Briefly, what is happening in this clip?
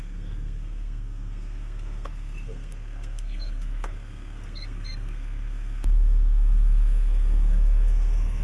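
Vehicle engine and tyre rumble heard from inside the cab of a ute driving slowly on dirt roads, with the window open.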